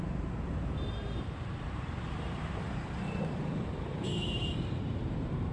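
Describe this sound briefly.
Motorcycle engine running steadily while riding in traffic.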